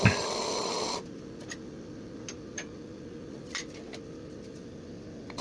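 Manual tube bender working a bend into round metal tubing: a few faint, irregular clicks from the bender over low room noise, with one short knock just after the start.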